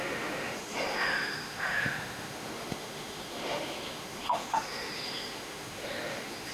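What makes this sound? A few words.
bird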